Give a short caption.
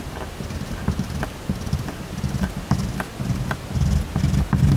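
Black pastel crayon making short, quick strokes on paper: a run of irregular taps and scratches, one for each stripe drawn.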